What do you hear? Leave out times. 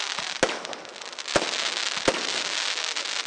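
Professional Firebase multi-shot fireworks cake firing.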